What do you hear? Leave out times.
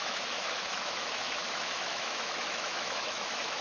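Water cascading and splashing over rocks in a small waterfall, heard close up: a steady, unbroken rush.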